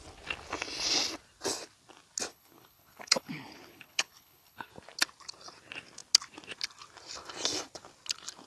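Biting into and chewing a peeled lemon mixed with red chilli and salt, heard close on a clip-on microphone. There is a string of sharp, irregular mouth clicks and smacks throughout.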